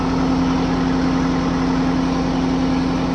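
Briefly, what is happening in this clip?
Kubota tractor's diesel engine idling steadily, with the rotavator not yet engaged.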